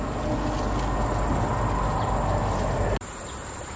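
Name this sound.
water splashing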